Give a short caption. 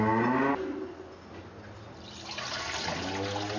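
Dairy cows mooing in a cowshed: two long moos.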